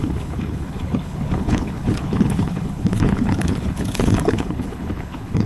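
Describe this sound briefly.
Wind rumbling on the camera microphone, with irregular knocks and crunches from the camera being carried along a forest dirt trail.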